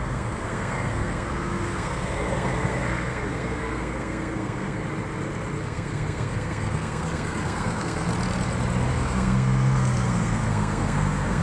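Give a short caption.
Road traffic: vehicle engines running and cars passing.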